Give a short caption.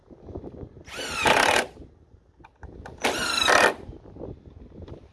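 DeWalt cordless driver driving screws into pressure-treated wood.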